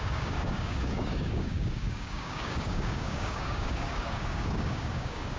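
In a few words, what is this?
wind noise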